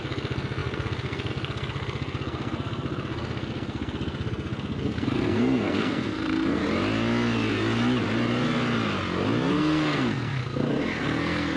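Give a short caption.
Motocross bike's engine being ridden hard, its pitch repeatedly rising and falling with throttle and gear changes.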